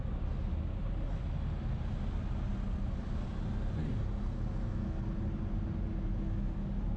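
Steady rumble of idling and slow-moving car and minibus engines in congested street traffic.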